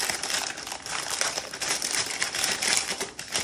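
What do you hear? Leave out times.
Plastic wrapper of an instant ramen packet crinkling as it is handled and opened by hand, a dense run of irregular crackles.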